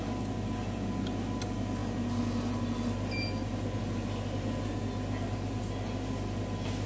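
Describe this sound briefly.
Cornley K-Lite 3 electrolyte analyzer aspirating a QC sample.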